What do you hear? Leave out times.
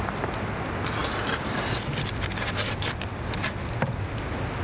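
Wood fire burning in a masonry pizza oven.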